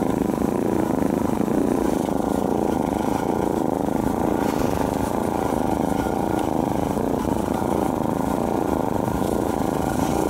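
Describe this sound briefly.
A nine-week-old kitten purring steadily.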